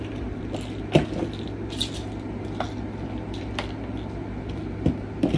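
A few light clicks and taps, scattered irregularly, over a steady low hum.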